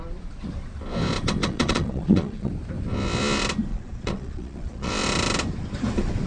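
Padded boat seat creaking three times, each creak under a second and about two seconds apart, as the boat rolls in the swell.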